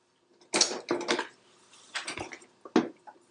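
Plastic model-kit sprues being handled, a few short rattles and clacks of hard plastic beginning about half a second in.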